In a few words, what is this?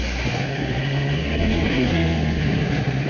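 vehicle engine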